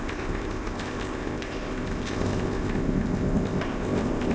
Dinant, Belgium - Charlemagne bridge
Inside the Charlemagne bridge, sound of the water collected in strange curved tubes. Water is flowing irregularly.